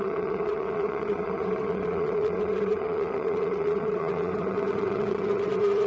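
Motorcycle engine running steadily under way, heard from a mount on the bike, its pitch rising slightly about four and a half seconds in.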